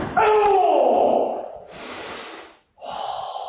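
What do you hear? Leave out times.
A karateka working through a kata.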